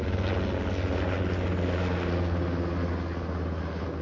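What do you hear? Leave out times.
Helicopter flying overhead, its rotor beating steadily.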